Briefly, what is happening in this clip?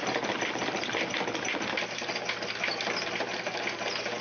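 Homemade plywood pad dye machine running, driven by an old electric motor through belts and pulleys: a steady, dense mechanical clatter of belts, pulleys, gears and rollers over a low hum.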